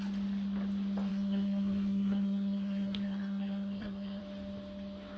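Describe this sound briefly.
A steady low humming drone, one held tone with a fainter higher tone above it, under a few faint footsteps on stone.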